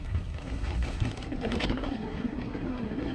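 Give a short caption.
Mountain bike riding over bumpy grass: tyres rumbling and the bike rattling, with wind buffeting the microphone.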